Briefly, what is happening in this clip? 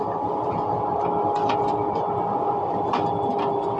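ICE high-speed train running at speed, heard from inside the passenger car: a steady rolling rumble with a steady hum and a few light clicks.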